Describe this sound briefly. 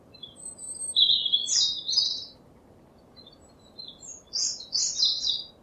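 European robin singing.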